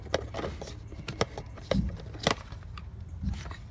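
Plastic case of a Bushnell Trophy Cam HD Aggressor trail camera being handled as its side latch is undone and the front swung open: several sharp, separate clicks and knocks of hard plastic.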